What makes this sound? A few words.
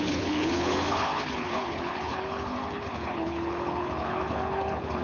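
drag car engine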